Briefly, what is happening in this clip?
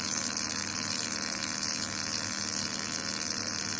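Fractional CO2 laser machine running with a steady hum under a loud, even hiss.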